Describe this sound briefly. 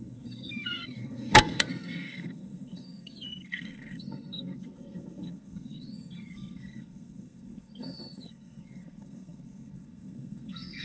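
Gulls calling overhead.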